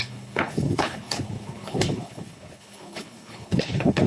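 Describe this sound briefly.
Pieces of wood handled on a wooden workbench: boards and blocks set down, slid and knocked together, giving scattered knocks and clicks with some scraping, in uneven clusters.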